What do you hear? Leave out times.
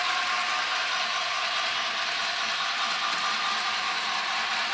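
HO scale model freight train behind a Bachmann Spectrum Boston & Maine 2-6-0, running on the layout's track: a steady mechanical clatter of wheels on rail and the locomotive's motor and gears.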